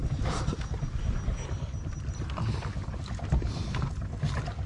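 Small raft afloat on the sea: a steady low rumble of water and wind, with scattered light knocks and clicks from the raft.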